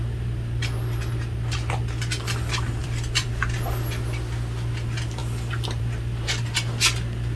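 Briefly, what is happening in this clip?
A dachshund chewing raw chicken.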